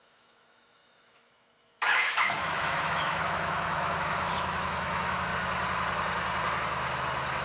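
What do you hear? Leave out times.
A few sharp clicks.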